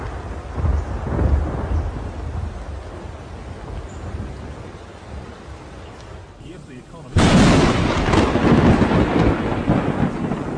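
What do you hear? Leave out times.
Close thunder from lightning strikes.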